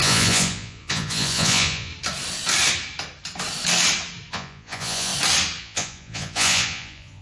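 Cordless impact wrench running lug nuts onto a race car's wheel in about six short rattling bursts, roughly one a second, stopping near the end.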